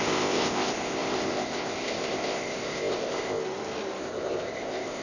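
Yamaha outboard motor on a patrol boat running under power, coming up suddenly at the start and then holding steady, with the hull rushing through the water.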